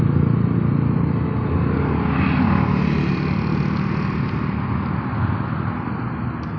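A motor vehicle passing on the road, its engine and tyre rumble loudest at first and slowly fading away.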